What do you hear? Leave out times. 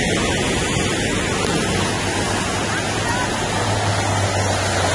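Steady wind and sea noise.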